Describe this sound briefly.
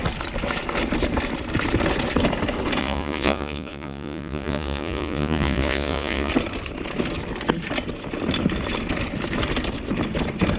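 Full-suspension mountain bike ridden fast down a dirt forest trail: knobby tyres rolling and crunching over dirt and roots.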